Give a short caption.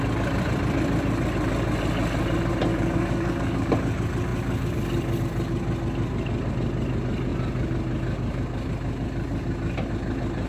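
Diesel engine of an Ostrówek backhoe excavator running steadily at idle while the backhoe boom swings, with a few light clicks.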